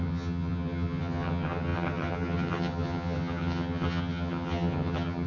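Steady low hum and rumble of supermarket background noise, with a plastic shopping cart rolling over a tiled floor and a few faint clicks and rattles.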